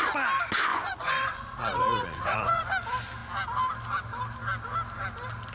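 A flock of geese honking, many short calls overlapping and repeating throughout. Two loud knocks in the first second, over a steady low hum.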